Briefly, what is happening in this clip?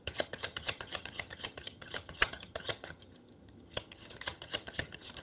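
A deck of oracle cards being shuffled by hand.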